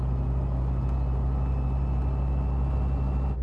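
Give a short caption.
Lada Niva's four-cylinder engine pulling hard under acceleration up a motorway climb.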